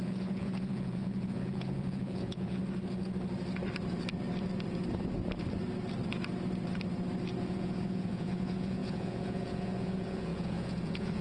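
Jeep engine running at a steady speed while driving off-road, heard from inside the open cab, with scattered knocks and rattles from the body over the rough ground.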